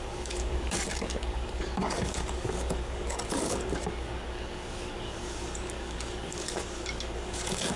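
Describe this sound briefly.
Freezer frost and ice chunks crunching and clinking close to the microphone, in irregular bursts.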